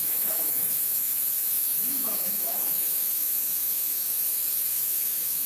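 Small paint spray gun hissing steadily as it sprays a fine mist of paint, a continuous high-pitched hiss at an even level.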